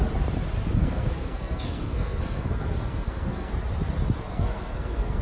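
Low rumble and thumps of handling noise on a handheld camera's microphone as it is carried and panned, with a couple of faint clicks about one and a half seconds in.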